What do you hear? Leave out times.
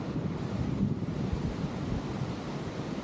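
Wind rushing over the microphone: a steady hiss with a gusty low rumble.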